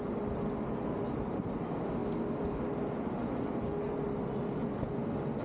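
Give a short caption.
Steady city street traffic noise with a constant droning hum, vehicles and a bus running beside the sidewalk, and a few faint clicks.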